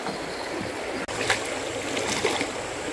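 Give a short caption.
Steady rush of running water, like a stream, with a few sharp knocks.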